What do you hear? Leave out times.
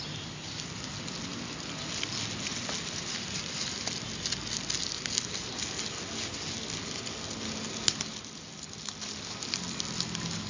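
Plastic bubble wrap being crinkled and torn open by hand.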